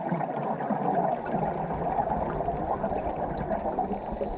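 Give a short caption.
Scuba regulator exhaust bubbles gurgling, heard underwater, rising and falling in two long swells as a diver breathes out.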